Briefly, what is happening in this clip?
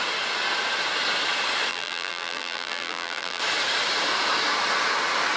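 Conrail end-cab diesel switcher No. 9344 moving slowly with a cut of tank cars: a steady rushing of engine and rolling stock, with no clear knocks or squeals.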